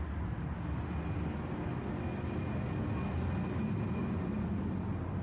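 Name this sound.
traffic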